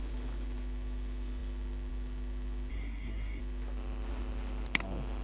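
Steady low electrical hum, with a single sharp computer-mouse click about five seconds in.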